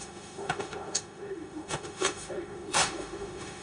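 A single sharp, loud clack about three seconds in, from the spring airsoft gun being handled, amid faint rustling.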